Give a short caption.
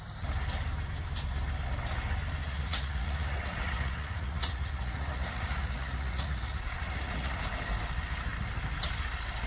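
KAMAZ truck's V8 diesel engine running under load as the truck pulls a loaded trailer through deep snow, a steady deep rumble.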